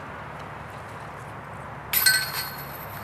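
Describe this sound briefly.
Two disc golf putts striking the hanging chains of a metal basket, each a sudden clash of chains that jingles and rings as it fades.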